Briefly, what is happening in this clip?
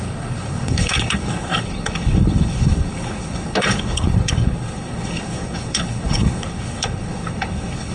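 Scattered sharp metallic clicks and clinks of parts and tools being handled among the hoses and wiring connectors of a car's engine bay, with a couple of dull knocks, over a low steady hum.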